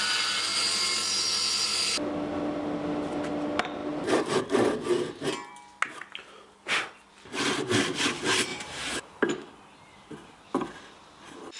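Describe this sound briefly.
A cordless drill boring into a softwood block to make a wooden sap tap, in several bursts with the motor whine rising and falling. Earlier there are irregular strokes of hand-tool work on the wood.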